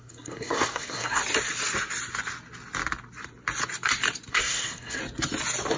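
Sheets of paper sliding and rustling on a desk as one written page is swapped for another, with scraping and a sharp tap about four seconds in.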